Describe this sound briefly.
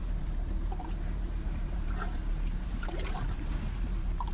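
Boat engine running with a steady low hum, with water trickling and sloshing close by.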